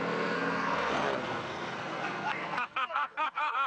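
A de Havilland DHC-2 Beaver floatplane's nine-cylinder radial engine and propeller, loud as the plane makes a low pass overhead. The pitch drops about a second in as it goes by and climbs away.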